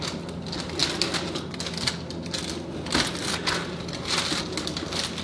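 Chef's knife pressing down through a hardened slab of nutty granola bar on parchment paper, cut after cut: faint crackling and crunching as the blade breaks through the nuts, with the paper crinkling under it.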